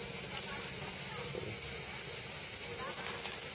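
Steady, high-pitched chorus of insects buzzing without a break, with a few faint clicks about three seconds in.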